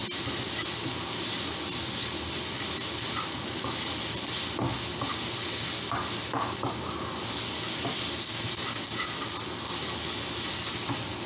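Diced onions frying in oil with a steady sizzle, while a wooden spatula stirs and scrapes them around the frying pan; a few sharper scrapes come around the middle.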